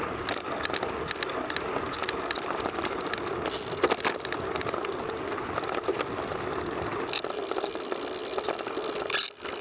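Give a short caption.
Mountain bike being ridden over a gravel road and dirt trail, heard from a camera mounted on the bike: steady tyre and rolling noise with frequent sharp rattles and knocks from the rough ground.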